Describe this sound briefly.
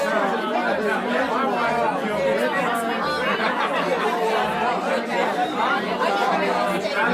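Crowd chatter: many people talking at once in a busy room, a steady babble of overlapping voices.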